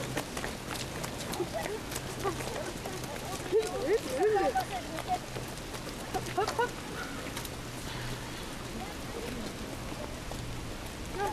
Randonnai, France - Etoile du Perche
Etoile du perche au milieu de la forêt, il pleut, les enfants courrent s'abriter, Zoom H6 et micros Neumann